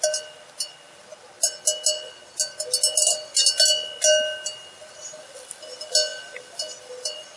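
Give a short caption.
Metal livestock bells clanking irregularly, each strike ringing briefly.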